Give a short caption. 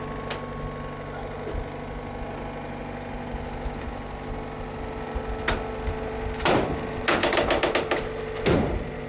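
John Deere 325G compact track loader's diesel engine running steadily.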